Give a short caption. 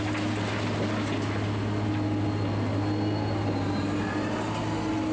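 Liebherr R944 excavator's diesel engine running steadily with a low hum.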